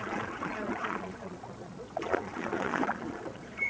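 Wooden oars of a small rowing boat dipping and pulling through lake water in uneven strokes, with a short high squeak near the end.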